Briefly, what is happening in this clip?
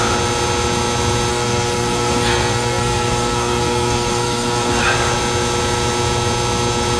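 Steady electrical mains hum made up of several steady tones over a low hiss.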